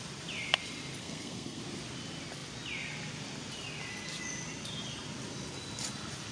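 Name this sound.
bird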